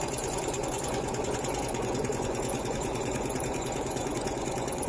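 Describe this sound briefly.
Homemade tin-can hot air engine running: a steady, rapid mechanical rattle that keeps on unchanged while a pony brake is set against its shaft.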